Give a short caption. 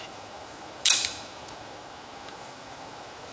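A pair of deer antlers rattled and ticked together by hand.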